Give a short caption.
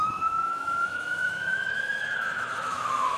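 Police car siren wailing.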